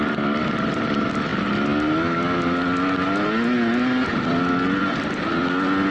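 Off-road motorcycle engine under way, its note climbing in pitch several times as the throttle is opened, with short breaks between the climbs as it shifts or backs off.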